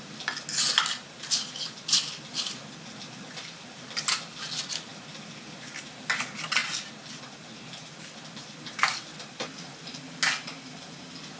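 Paper cupcake cases crinkling and tapping as they are pulled off a stack and dropped one by one into a metal six-cup muffin tin, a scatter of short light clicks over a low steady hum.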